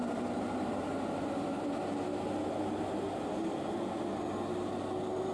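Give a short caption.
Y500-series electric train pulling out and accelerating away. The whine of its inverter-driven traction motors slowly rises in pitch over a steady rumble of running gear.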